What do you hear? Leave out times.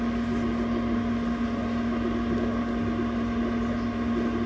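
Egg incubator's fan motor humming steadily, a low even drone with a single strong tone.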